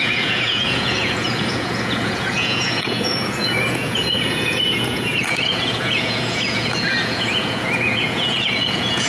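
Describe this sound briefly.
Outdoor ambience: many small birds chirping and twittering over a steady low background hum, with a few faint knocks.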